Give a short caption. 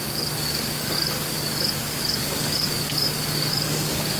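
Crickets chirping in a steady, evenly repeated rhythm.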